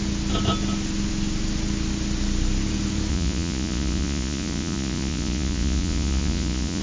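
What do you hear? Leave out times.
Steady electrical hum and static hiss on the audio feed.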